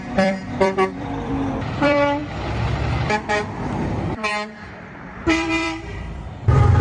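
Horns of passing dump trucks tooting in a string of short blasts, some in quick pairs and a few held a little longer, over heavy truck engine and road noise. About six seconds in, a loud locomotive horn sounds over the rumble of a passing train.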